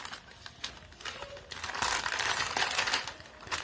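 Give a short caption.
Plastic courier mailer bag crinkling and rustling as hands open it and pull a book out.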